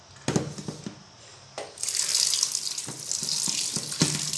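A couple of knocks as a plastic basket of mangoes is set down in a stainless steel sink, then a kitchen tap runs water onto the mangoes as they are rinsed by hand, splashing in the steel sink.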